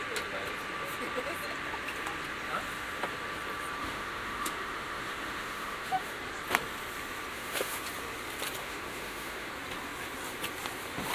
Montreal: Gare Centrale, inside arriving train - Gare Centrale, inside arriving train
equipment used: M-Audio MicroTrack II w/ Soundman CXS OKM II Binaural Mic
Binaural recording inside Amtrak train #68 (NY to Montreal) as it arrives at Gare Centrale